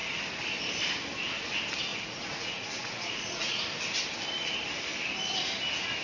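Steady outdoor background of birds chirping, with a few short chirps standing out, and faint light clicks from hands working in a plastic basin.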